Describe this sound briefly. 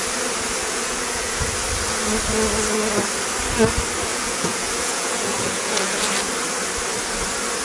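A newly installed package of honey bees buzzing steadily around an open wooden hive box.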